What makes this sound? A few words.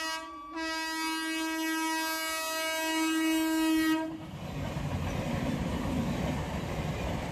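train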